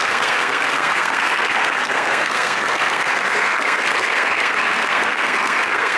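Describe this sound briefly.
Audience applauding.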